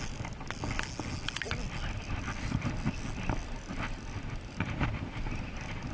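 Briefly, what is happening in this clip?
Spinning reel being cranked to retrieve line, its gears whirring with a run of small clicks, over wind buffeting the microphone.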